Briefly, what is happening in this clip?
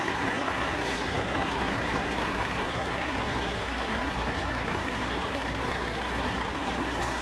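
Fire apparatus engines running, a steady loud mechanical din.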